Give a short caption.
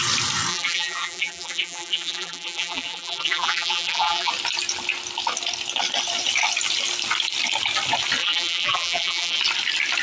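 Breaded bream frying in hot oil in a cast iron skillet: a dense, crackling sizzle full of small pops.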